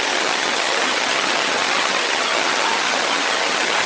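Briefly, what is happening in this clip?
Mountain stream water rushing steadily over rocks, an even hiss of running water, with a few faint clicks.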